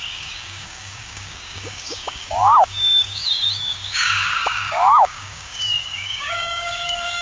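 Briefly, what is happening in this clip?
Outdoor nature ambience of birds chirping.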